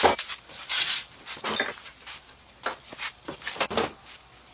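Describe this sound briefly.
Metal drill bits clicking and clinking as they are pulled from drilled wooden holder blocks and handled on a workbench, with small knocks of wood and a plastic bottle set down.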